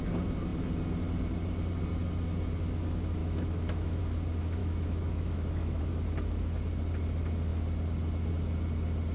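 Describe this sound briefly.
Helicopter running steadily: a constant, loud low drone of rotor and engine.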